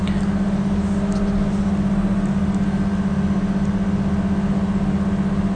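Steady low hum with a fine, rapid pulsing buzz in it, and a faint tap about one and a half seconds in.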